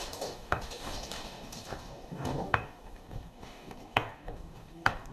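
Wooden pestle pounding and mashing hot boiled potato in a mortar: soft squashing with a few sharp knocks, about five in all, where the pestle strikes the mortar.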